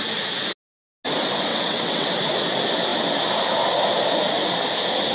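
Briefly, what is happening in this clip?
Steady outdoor hiss with a constant high-pitched insect drone, typical of cicadas in the trees.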